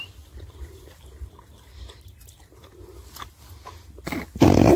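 Person chewing a mouthful of steak, with faint soft mouth clicks. About four and a half seconds in comes a short, loud, breathy burst of noise.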